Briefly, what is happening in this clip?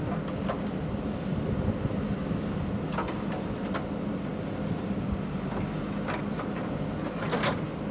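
JCB 3DX backhoe loader's diesel engine running steadily under load while the backhoe digs dry soil.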